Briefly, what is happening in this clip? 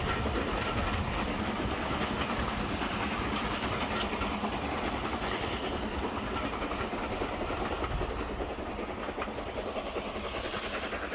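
LSWR S15 4-6-0 steam locomotive No. 506 hauling a train of coaches past, the coaches' wheels clattering over the rail joints.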